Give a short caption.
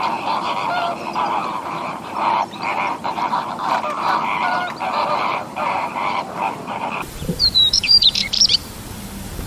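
A flock of flamingos calling, a dense chatter of many overlapping goose-like honks.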